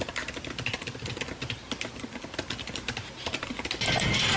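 Fast typing on a laptop keyboard with long fingernails, a quick run of light key clicks. About four seconds in it gives way to the louder, busier noise of a grocery store.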